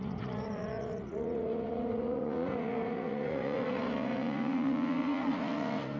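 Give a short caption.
Peugeot 208 R2 rally car's 1.6-litre four-cylinder engine revving hard, its pitch climbing and falling again and again with gear changes and lifts.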